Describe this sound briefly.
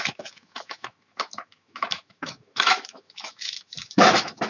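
Trading card packs being torn open and their wrappers crinkled, with cards sliding and flicking against each other in the hands.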